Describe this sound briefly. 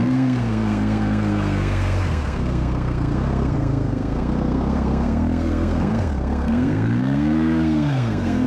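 KTM dirt bike engine running under the rider, heard close up from the bike, its pitch rising and falling several times as the throttle is opened and closed.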